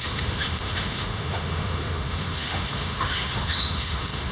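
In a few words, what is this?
chicken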